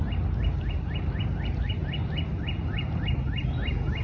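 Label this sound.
bird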